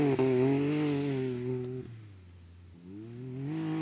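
Rally-raid car's engine pulling hard as it drives away up a dirt slope. It drops off suddenly about halfway through, then builds again with a rising pitch near the end.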